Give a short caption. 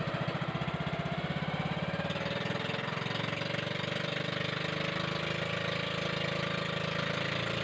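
Engine of a small motorized fishing boat (bangka) running steadily.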